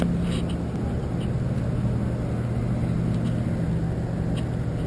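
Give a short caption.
Puppy nosing and mouthing at a GoPro camera.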